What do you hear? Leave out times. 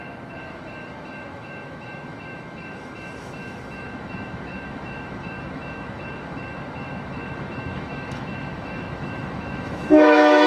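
Norfolk Southern diesel locomotives hauling a loaded coal train approach with a steady low rumble.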